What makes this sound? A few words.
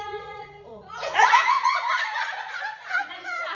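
laughter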